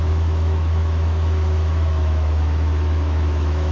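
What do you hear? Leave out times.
Bobcat skid-steer loader's engine running at a steady pace while it works snow.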